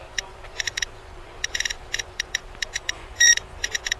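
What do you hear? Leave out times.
A Geiger counter clicking irregularly, with single clicks and quick clusters at uneven intervals over a faint steady tone.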